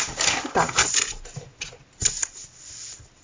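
A sheet of printed paper rustling as it is handled and laid flat on a table, with a short sharp rustle about two seconds in.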